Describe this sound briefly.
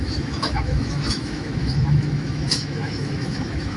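Steady low rumble of a moving train heard from inside the carriage, with a few light clicks and rattles scattered through it.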